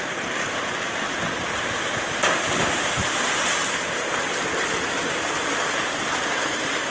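Water from a pump's outlet pipe gushing steadily into a full concrete tank, splashing and churning the surface. One sharp click comes about two seconds in.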